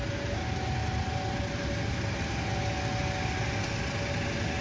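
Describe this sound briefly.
Railway sounds around a standing commuter electric train.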